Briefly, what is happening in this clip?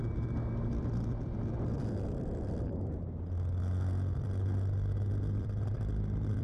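Motorcycle riding at road speed: a steady engine note with strong wind rush over the microphone.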